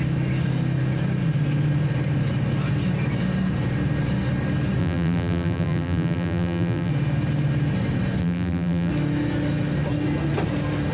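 Jet airliner's engines running steadily as the aircraft taxis, heard inside the cabin as a continuous hum whose pitch shifts slightly now and then.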